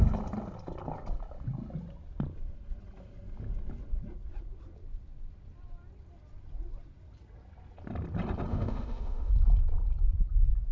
Wave Organ sounds recorded with a Zoom